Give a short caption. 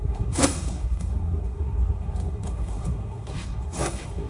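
Masking tape being pulled and torn by hand in three short rips, over a steady low hum.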